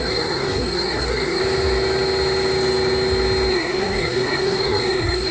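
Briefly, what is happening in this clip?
A motor running steadily with a constant whine and hum, its pitch unchanging.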